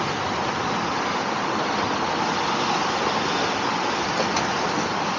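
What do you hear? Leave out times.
Downtown street traffic: cars passing through an intersection, a steady wash of road noise.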